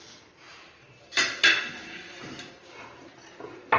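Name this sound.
steel plates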